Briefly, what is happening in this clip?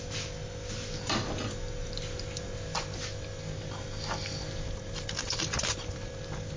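Kitchen knife cutting raw chicken wings apart at the joints on a cutting board: scattered soft clicks and crunches.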